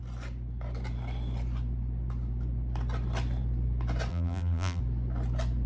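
Table knife scraping mayonnaise across a crisp tostada shell: a run of short scrapes and clicks, over a steady low hum.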